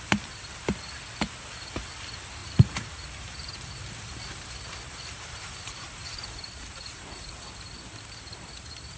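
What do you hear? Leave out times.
Hatchet blade chopping into dirt.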